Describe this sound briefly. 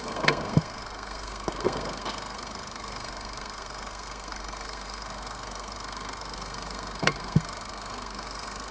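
A steady low hum with a faint hiss, like an idling engine, broken by a few pairs of short dull thumps.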